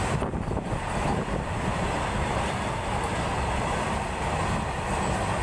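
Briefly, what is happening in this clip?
Freight train's open coal wagons rolling past close by, with a steady noise of steel wheels on rails.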